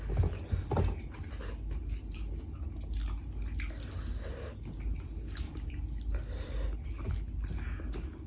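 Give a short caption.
A person chewing food close to the microphone: irregular wet smacks and clicks, over a steady low hum.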